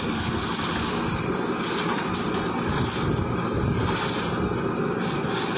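Self-loading mobile concrete mixer's diesel engine running hard and steady while its drum turns to discharge a gravelly concrete mix down the chute, the material pouring out.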